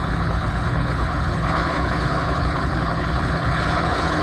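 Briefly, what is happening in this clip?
Belarus tractor's diesel engine running hard under heavy load as it pulls against a chained tractor in the mud, a loud, steady, deep engine note.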